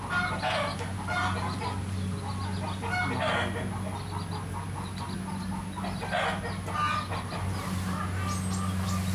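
Chickens clucking: a handful of short calls spread over several seconds, over a steady low hum.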